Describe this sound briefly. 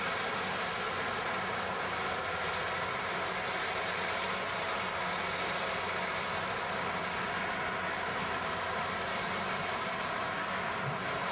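CAT 375 hydraulic excavator's diesel engine running steadily under load while digging and loading a haul truck.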